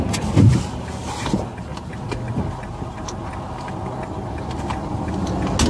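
A car's blinker relay clicking steadily while the car sits parked at the roadside, with a few knocks of things being moved inside the car at the start, just before half a second in, and about five and a half seconds in.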